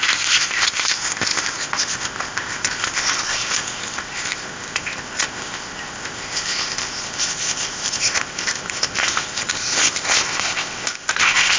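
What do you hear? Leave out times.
Origami paper rustling and crackling as fingers fold, tuck and press creases, with many crisp sharp ticks from the paper.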